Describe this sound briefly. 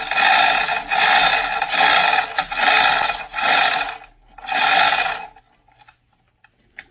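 Manual chain hoist worked by hand-chain pulls, each pull a short burst of ratchet clicking and chain rattle.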